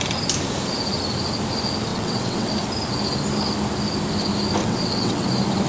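Insect trilling in the background, a thin high pulsing tone that goes on steadily, with a few light metallic clicks near the start and again near the end as a multi-tool's pliers are handled and unfolded.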